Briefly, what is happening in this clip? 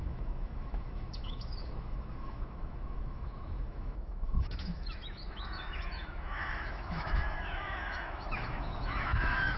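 Birds calling: a few short calls early on.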